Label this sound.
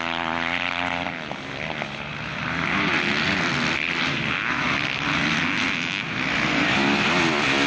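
motorcycle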